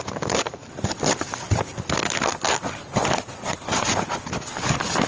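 A large paper envelope being torn open and handled by hand: irregular crackling, crinkling and ripping of paper.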